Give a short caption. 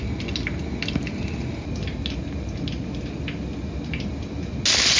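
Flour-and-egg-breaded beef cube steaks frying in shallow oil in a stainless steel pan.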